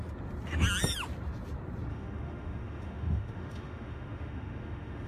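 Steady low road rumble inside a moving car, with a child's short high-pitched squeal about a second in and a brief low bump a little past three seconds.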